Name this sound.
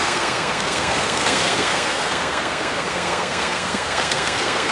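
waves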